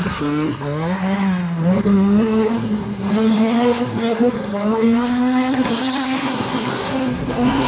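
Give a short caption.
Nissan 1400 Champ pickup spinning: the engine is held at high revs that rise and fall over and over as the rear tyres squeal and smoke against the tarmac.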